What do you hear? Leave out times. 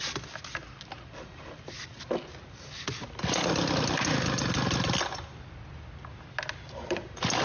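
Two-stroke petrol leaf blower being pull-started.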